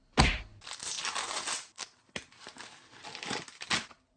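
Crinkling of a holographic foil pouch and foil blind-bag packets being handled, starting with a sharp crackle under half a second in and going on in irregular rustles, with a brief pause near the end before another short crinkle.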